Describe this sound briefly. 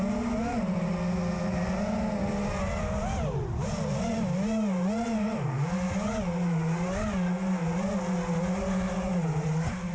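Five-inch FPV racing quad's four brushless motors and propellers whining, the pitch constantly rising and falling with the throttle.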